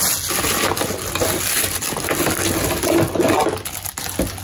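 Clear plastic packaging crinkling and rustling in irregular bursts, with small clicks and knocks, as the NutriBullet Baby blender's plastic-bagged motor base is lifted out of its cardboard box.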